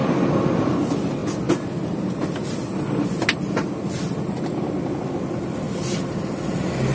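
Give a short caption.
Heavy vehicle's engine idling and creeping in stop-and-go traffic, heard from inside the cab: a steady low hum with scattered sharp clicks.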